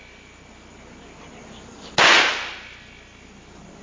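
A single gunshot from an MP5-style submachine gun fired in semi-automatic, about two seconds in, with a short echo trailing off after the crack.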